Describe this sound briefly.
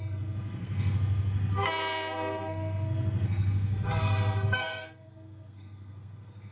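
EMD SD40T-2 'tunnel motor' diesel locomotive working hard under load with a steady low rumble as it passes, while its multi-chime air horn sounds two long blasts.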